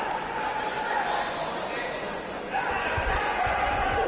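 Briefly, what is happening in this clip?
Indistinct voices calling out in a large hall during a judo bout.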